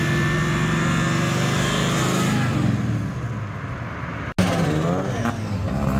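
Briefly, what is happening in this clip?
Several sports cars accelerating hard past one after another, each engine revving up through the gears with a rising pitch that drops at every upshift.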